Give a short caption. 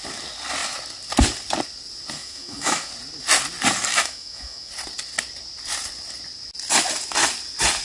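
Two sharp chopping strikes of a hoe into the soil.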